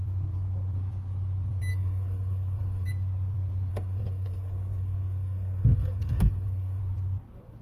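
Electric cooktop running with a steady low hum, and its control panel beeps twice, about one and a half and two and a half seconds in. Two sharp knocks come near the end, and the hum cuts off just after them.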